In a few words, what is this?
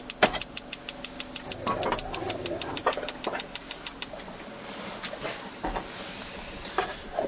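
gas igniter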